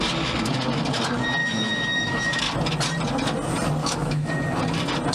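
Small replica 0-4-0 steam locomotive running slowly along the track: a steady mechanical clatter of its motion and wheels, with steam hissing. A brief high-pitched tone sounds about a second in and lasts about a second.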